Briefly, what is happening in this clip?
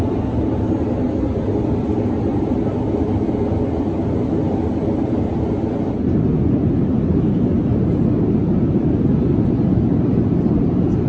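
Steady roar of a Boeing 787-9 cabin in flight.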